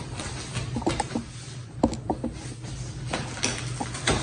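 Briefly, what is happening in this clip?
Cardboard shipping box being handled and its flaps pulled open: scattered scrapes, clicks and light knocks of cardboard, over a steady low hum.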